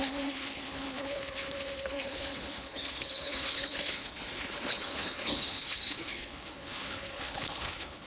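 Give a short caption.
A fly buzzing close by.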